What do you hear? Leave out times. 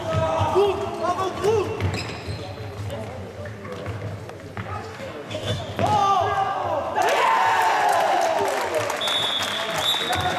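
Indoor futsal play echoing in a sports hall: the ball knocking and bouncing on the wooden floor, shoes squeaking and players shouting.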